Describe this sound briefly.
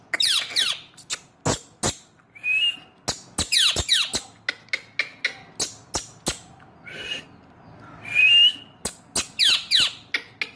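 Indian ringneck parakeet calling: several harsh calls that fall in pitch and a few short whistles, among many sharp clicks.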